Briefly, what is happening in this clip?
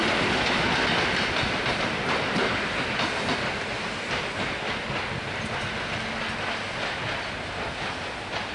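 Passing train on an electrified line.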